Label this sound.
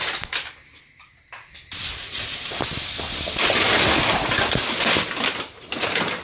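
paper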